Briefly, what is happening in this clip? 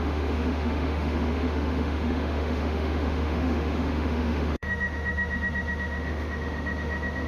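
Tren Maya door-closing warning.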